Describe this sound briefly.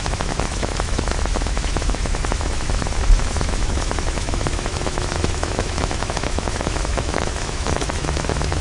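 Rain on an umbrella overhead: many scattered drops tapping on the fabric in a steady wash, with a low rumble underneath.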